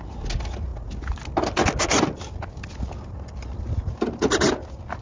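Sheet-metal service panel of an air-conditioner condenser being handled and fitted back onto the cabinet, metal scraping and rattling in two short bursts about one and a half seconds in and again about four seconds in.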